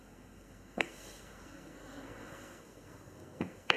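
Clicks of the Defi5S AED's ON/OFF push button being pressed: one sharp click about a second in, then two in quick succession near the end, as the defibrillator is switched off and back on.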